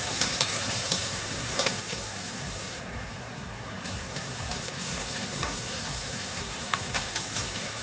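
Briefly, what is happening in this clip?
Chopped garlic frying in oil in a stainless steel pot with a steady sizzle, while a spatula stirs it and now and then scrapes or taps the pot.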